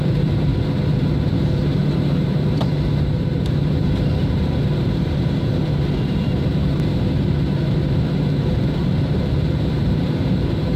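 Cabin noise of a Boeing 737 airliner taxiing: a steady low drone of the jet engines with a faint steady tone above it, and a faint click or two about two and a half to three and a half seconds in.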